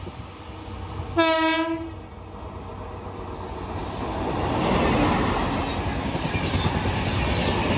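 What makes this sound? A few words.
passenger train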